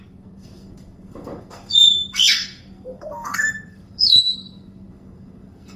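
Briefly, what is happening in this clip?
African grey parrot whistling and chirping: a run of short chirps and falling whistles.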